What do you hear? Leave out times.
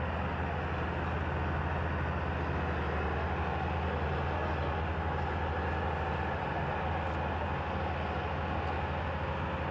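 Tractor diesel engines, a Belarus 510 hauling a heavy sugarcane trailer among them, running steadily under load.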